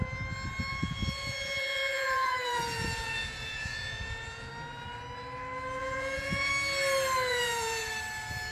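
Electric radio-controlled model jets flying overhead, their motors making a steady whine whose pitch slowly rises and falls as they pass and change throttle.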